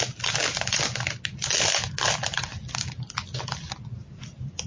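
Pokémon booster pack wrapper being torn open and crinkled, loudest about two seconds in, then thinning to a few light crackles.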